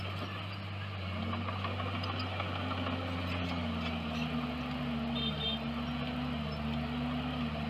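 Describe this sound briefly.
Komatsu D61EX bulldozer's diesel engine running steadily under load.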